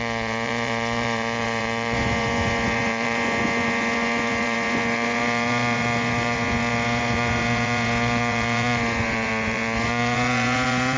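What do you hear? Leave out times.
Aurora K-650 6.5 cc model diesel engine running steadily at full speed, driving an 11 x 7 nylon propeller.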